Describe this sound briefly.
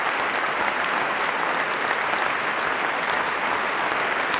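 A large theatre audience applauding steadily, an ovation.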